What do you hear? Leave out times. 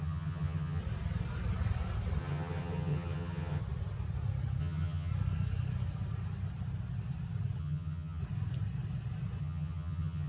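Steady low hum of nearby road vehicles' engines running.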